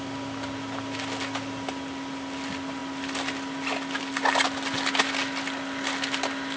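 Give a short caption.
Clothes and the suitcase's nylon fabric rustling as they are handled and pressed into a packed suitcase.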